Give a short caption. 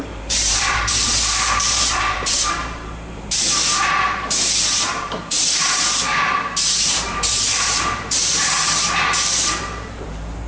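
Airless paint sprayer at about 1400 PSI with a 310 fine-finish tip spraying primer and undercoat: short hissing bursts, over and over, as the trigger is pulled and released along each spindle. A steady low hum runs underneath.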